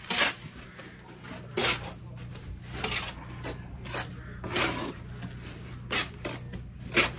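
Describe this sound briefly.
Steel bricklaying trowels scraping up mortar and tapping concrete blocks down into their mortar bed, with irregular sharp clinks and scrapes.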